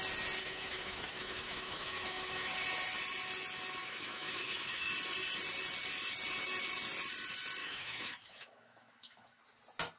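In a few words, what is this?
power drill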